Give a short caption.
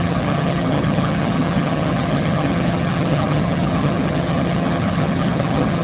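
Steady rushing roar of a rain-swollen river in flood, muddy water churning in whitewater as it pours over a low weir.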